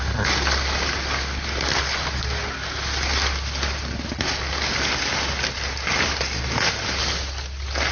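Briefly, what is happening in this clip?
Leaves and stems rustling and crackling as vegetables are picked and handled by hand, with irregular sharp snaps.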